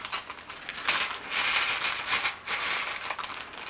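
A thin plastic bag crinkling as it is pulled and torn open by hand, with small hard plastic minifigure accessory pieces clicking and clattering onto a table.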